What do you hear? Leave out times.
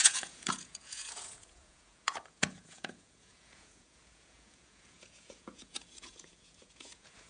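Hands handling and squishing slime and small toppings and containers.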